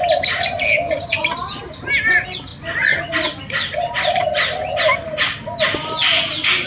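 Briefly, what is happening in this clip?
Several puppies whining and squealing at feeding time.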